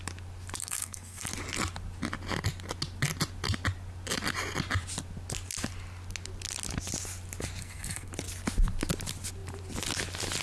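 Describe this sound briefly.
Kit Kat bar's wrapper crinkled and torn open by hand close to the microphone: a run of sharp crackles and rustles.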